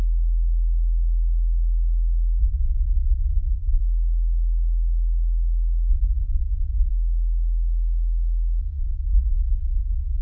second recording of the subsonic sound of the sound and light installation by finnbogi petursson